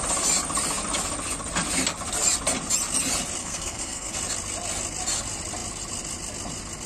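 Swaraj 744 XM tractor's three-cylinder diesel engine running under load as it pulls a trolley fully loaded with soil, growing slowly fainter as the rig moves off.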